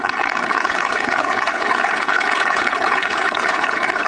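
Steady hum and hiss with several held tones, like a motor or pump running, unbroken throughout.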